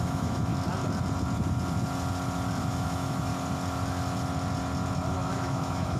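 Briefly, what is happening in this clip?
A motor running steadily with a constant hum.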